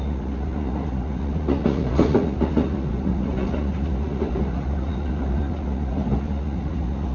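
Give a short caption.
JR 313 series electric multiple unit running along the line, heard from the cab as a steady low rumble of wheels on rail.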